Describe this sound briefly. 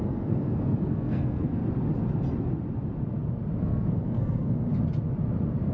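Steady low rumble of airliner cabin noise in flight aboard an Airbus A350-900, the sound of engines and airflow, with a few faint clicks scattered through it.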